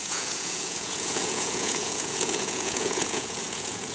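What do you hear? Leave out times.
Quarter-pound hamburger patty sizzling over charcoal on a stainless steel grill grate.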